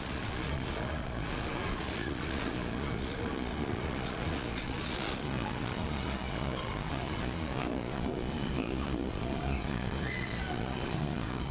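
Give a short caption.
Container freight train's loaded flat wagons rolling past, wheels clattering steadily over the rail joints, with a few brief wheel squeals on the curve.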